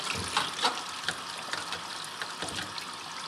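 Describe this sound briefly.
Hot tap water running steadily over a deer skull as it is cleaned.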